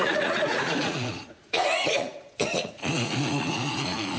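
A person's harsh, hacking coughing and throat clearing in three fits, with short pauses about one and a half and two and a half seconds in.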